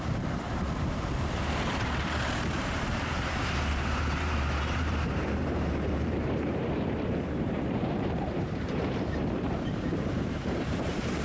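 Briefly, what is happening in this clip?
Heavy Hino diesel trucks with trailers driving past on the highway: a steady low engine hum under tyre and traffic noise.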